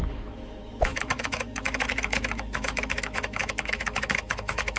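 A low thump at the start, then a sharp click about a second in, followed by a fast, uneven run of sharp clicks, about ten a second, that stops just before the end.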